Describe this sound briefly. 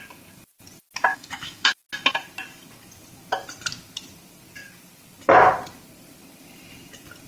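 A utensil scraping and tapping against a stainless steel pot as a vegetable mixture is emptied out of it: a scattered string of light clicks and taps.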